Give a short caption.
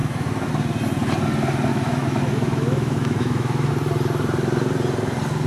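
A motor vehicle's engine idling, a steady low hum.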